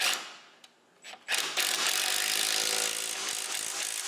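Cordless DeWalt impact wrench tightening a nut onto a bolt: two short blips at the start, then one steady run of about three seconds that begins about one and a half seconds in and stops just before the end.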